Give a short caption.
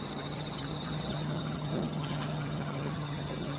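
Outdoor ambience.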